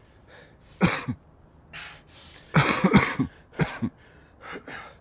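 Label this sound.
cough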